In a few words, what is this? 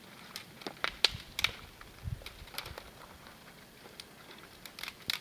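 breaking sticks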